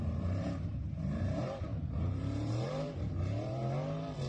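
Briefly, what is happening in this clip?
Formula offroad buggy's engine running loud at full throttle. It holds steady high revs for most of the climb.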